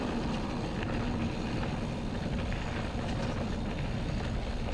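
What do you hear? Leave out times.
Riding noise from a Devinci Kobain hardtail mountain bike on a trail: tyres rolling over dirt and gravel and wind on the microphone, with a steady low hum.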